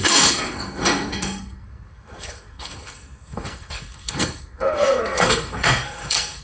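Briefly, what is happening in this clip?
Steel welding table with a sheet-steel top being handled and flipped over.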